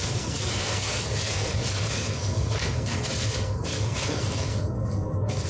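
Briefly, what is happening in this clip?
Kitchen tap running into a sink.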